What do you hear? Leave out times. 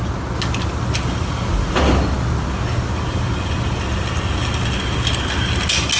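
Mostly near silence, broken by small toy cars rolling down a low wooden board ramp onto a wooden floor.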